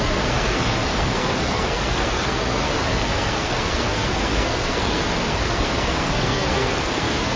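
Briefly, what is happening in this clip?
Steady, unbroken rush of running creek water.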